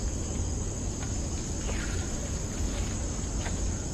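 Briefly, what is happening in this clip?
Tropical forest ambience: a steady high insect buzz throughout.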